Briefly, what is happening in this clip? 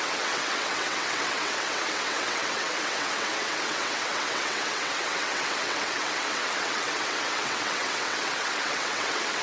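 Steady rush of a small waterfall pouring into a rocky pool: an even wash of falling water with little low rumble.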